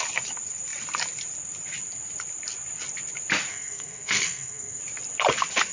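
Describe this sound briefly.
A steady high insect drone, with scattered rustles and crackles of dry leaves and wet mud as a hand digs into a small hole in the leaf litter.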